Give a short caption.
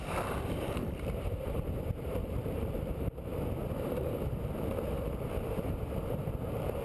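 Longboard's 69 mm 78a urethane wheels rolling fast over asphalt on a downhill run, with wind on the microphone: a steady low rumble, broken by a few brief clicks.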